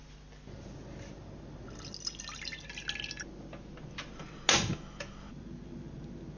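Milk poured into a pot of oil, faint trickling and dripping. About four and a half seconds in, a single sharp click of a portable gas stove's igniter.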